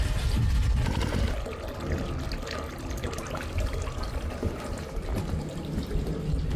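Water running and trickling, heavier for about the first second and a half, then quieter with scattered drips.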